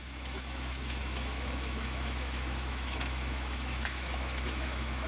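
A large building fire burning: a steady rushing noise with a few sharp cracks, over a constant low engine-like hum. A quick series of high beeps, about three a second, fades out about a second in.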